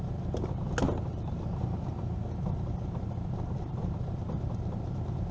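Steady low rumble with one sharp knock about a second in and a fainter knock just before it, as a large flathead catfish is handled on the floor of a jon boat.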